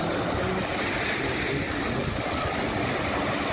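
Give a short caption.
Small sea waves breaking and washing up on a sandy beach in a steady wash of surf, with wind on the microphone.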